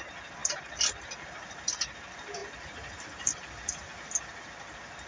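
Light metallic clicks and clinks of hand tools being worked at an excavator's fuel filter, about a dozen sharp ticks at irregular intervals over a faint low rumble.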